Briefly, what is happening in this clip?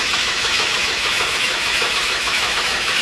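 The starter cranks a 2006 Saturn ION's 2.2-litre four-cylinder engine.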